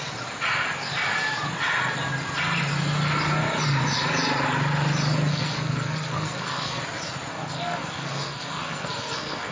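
Short, high chirping animal calls repeating at irregular intervals, with a low drone that swells about two and a half seconds in and fades a few seconds later.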